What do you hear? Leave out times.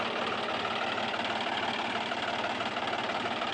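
John Deere 5045 D tractor's three-cylinder diesel engine running steadily while the tractor sits stuck in mud.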